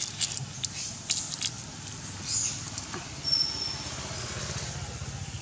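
Steady low engine rumble, like a motor vehicle idling, with scattered small clicks and a short high squeal near the end.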